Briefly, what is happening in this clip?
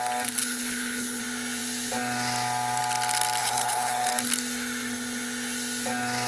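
Sandvik CoroMill Plura HFSM solid carbide end mill side milling a metal block in a CNC machining centre using the WaveForm toolpath.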